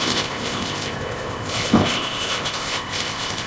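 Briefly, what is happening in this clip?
Thin plastic bag crinkling and rustling as it is worked off an induction cooktop.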